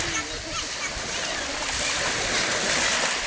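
Sea water splashing and lapping in the shallows, close by, with faint indistinct voices behind it.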